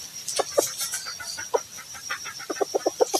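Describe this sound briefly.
Red junglefowl rooster clucking.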